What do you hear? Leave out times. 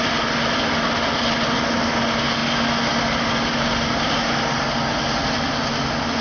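Claas Jaguar 870 self-propelled forage harvester running under load while chopping maize. A steady engine-and-machinery drone with a strong low hum fades gradually as the machine moves away.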